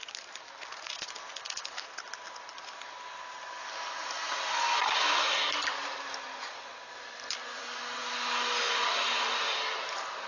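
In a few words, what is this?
hand tools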